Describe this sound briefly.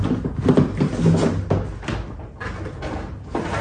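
A soft-top rain rail being fitted over the rear-deck studs of a Mazda Miata: a run of irregular knocks, clicks and scrapes as it is handled and pressed into place.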